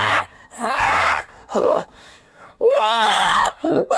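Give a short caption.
A person's voice doing made-up female Neanderthal calls.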